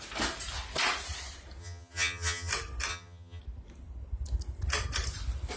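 Ceiling fan running with a low steady hum, under a series of sharp, irregular clicks and ticks, bunched together about one and a half seconds in and again near the end.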